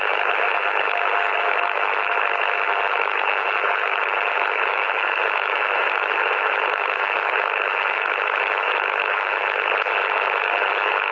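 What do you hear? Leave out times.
Yaesu FT-80C transceiver receiving in CW mode on 7.023 MHz: steady band noise and static from its speaker, with a faint Morse code tone keying on and off beneath it from time to time.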